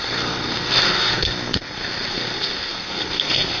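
Steady background hiss with a few sharp clicks: two a little under two seconds in, the second the loudest, and a few smaller ones near the end.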